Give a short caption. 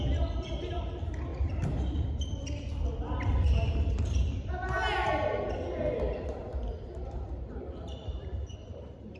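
Dodgeball play on a wooden gym floor: the ball smacking against players and bouncing off the boards several times, mixed with players' voices calling out, all echoing in the large hall.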